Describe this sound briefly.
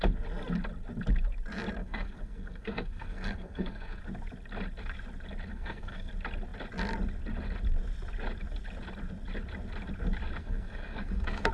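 Water rushing and slapping against the fibreglass hull of a small sailing dinghy under way, with a steady low rumble and frequent knocks as the boat pounds through the chop.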